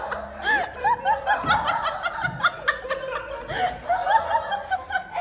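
High-pitched laughter in quick, repeated short bursts.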